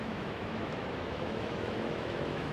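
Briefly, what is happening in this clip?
Steady riverside ambience: the low hum of a boat engine on the river with water washing.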